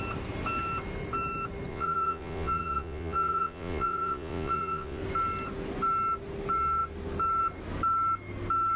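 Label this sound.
reversing alarm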